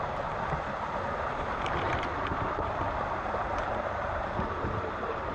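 Steady rushing noise of falling water from a gorge waterfall, with a few faint knocks.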